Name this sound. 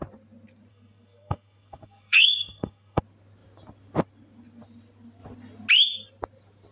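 budgerigar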